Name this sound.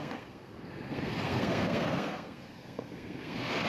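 waves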